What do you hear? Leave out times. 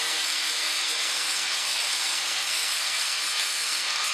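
Porter-Cable angle grinder running steadily with a high whine, its disc grinding the cutting edge of a steel Craftsman push mower blade to sharpen it.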